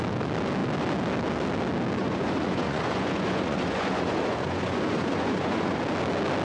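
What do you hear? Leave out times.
Wind rushing through the open door of a skydiving jump plane over the steady drone of the aircraft's engine, loud and unbroken.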